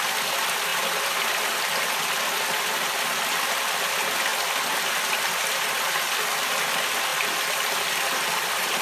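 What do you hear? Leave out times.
Steady rush and splash of water pouring out of the perforated inlet pipe of a homemade fleece filter onto the filter fleece as the filter fills.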